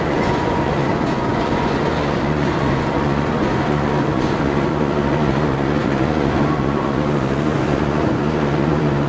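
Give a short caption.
CC 206 diesel-electric locomotive pulling a passenger train slowly past, its engine a steady low hum, with the coaches' wheels rolling and clattering over the track as they go by.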